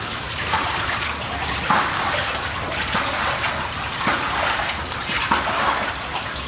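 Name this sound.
footsteps in water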